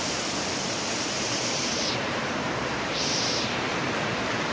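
Floodwater of an overflowing river rushing past in a steady, dense noise, with a brighter hiss that swells and fades twice.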